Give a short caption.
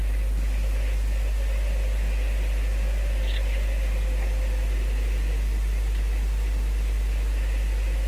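Steady engine drone and rushing wind and water of a small boat under way at sea.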